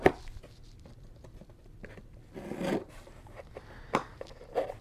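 Sealing tape being peeled and torn off a box, with scattered crinkling and a couple of sharp clicks.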